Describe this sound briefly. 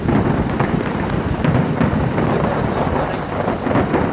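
A fireworks display in a dense barrage: many overlapping bangs and crackles merging into a loud, continuous rumble.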